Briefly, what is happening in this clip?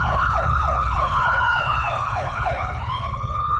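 Several emergency-vehicle sirens sounding together.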